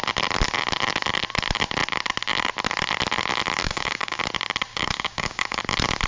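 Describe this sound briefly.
A crackling firework (a 'crackling crawfish') burning inside an upright tube.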